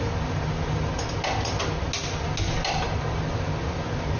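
Handheld gas lighter clicking repeatedly to light a gas stove burner: a quick series of sharp clicks about a second in, lasting under two seconds, until the burner catches. A steady low hum continues underneath.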